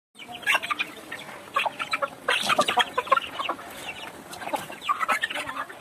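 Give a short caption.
A flock of chickens clucking and calling, many short overlapping calls.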